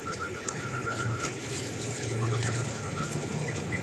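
A whistled, warbling trill: a quick run of short, even notes, then a second wavering phrase, and a higher note near the end, over a steady low hum.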